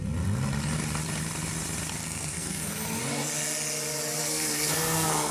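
Turbocharged snowmobiles launching off the drag-race start line, their engine note climbing in steps as they accelerate away down the snow track. The sound grows loudest about five seconds in.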